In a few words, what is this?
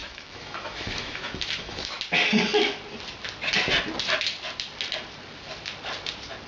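dog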